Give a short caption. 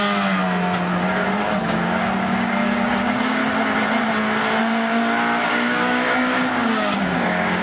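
Peugeot 106 race car's engine heard from inside the cabin, running hard at high revs, its pitch dropping and climbing again several times as the car lifts and accelerates through the course.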